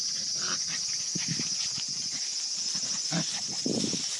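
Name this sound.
puppy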